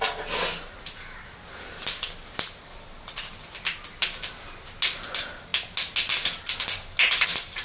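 Mustard seeds spluttering in hot sesame oil in an aluminium kadai: scattered sharp pops at first, coming thick and fast over the second half. This is the tempering stage, where the seeds are popped before the next ingredients go in.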